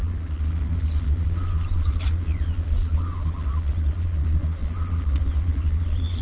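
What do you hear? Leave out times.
Rural outdoor ambience: birds calling in short, scattered chirps over a steady high insect whine.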